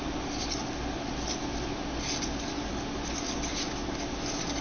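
Baseball cards sliding and rubbing against each other as a fanned stack is thumbed through by hand: soft scratchy swishes about once a second, over a steady low hum.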